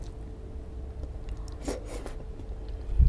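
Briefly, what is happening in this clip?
Close-miked chewing and wet mouth sounds of someone eating okra stew with meat and rice by hand.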